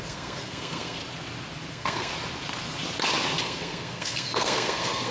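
Tennis racket strikes on the ball in a doubles rally in an indoor tennis hall: a serve about one and a half seconds in, then two more hits a little over a second apart, the last the loudest, each ringing briefly in the hall.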